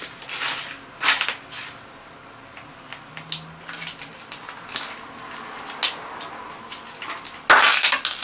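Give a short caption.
Cowboy boots stomping on vintage glass radio vacuum tubes and their cardboard boxes on concrete: glass shattering and crunching underfoot in repeated, irregular bursts.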